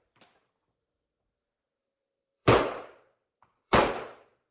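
Two pistol shots about a second and a quarter apart, each a sharp crack that dies away in a short echo off the walls of the range.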